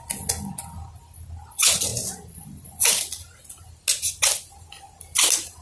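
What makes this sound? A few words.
ferro rod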